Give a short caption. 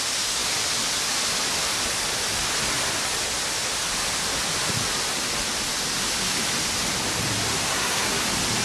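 Steady rushing noise of ocean waves and wind blowing through palm trees on a beach in stormy weather.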